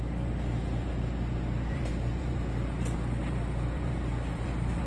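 Steady low hum with an even pulsing in its low tones, and a few faint ticks about two and three seconds in.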